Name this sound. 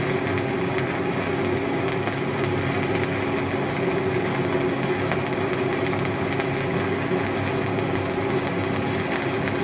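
MIG welder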